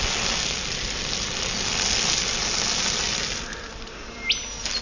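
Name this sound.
pouring water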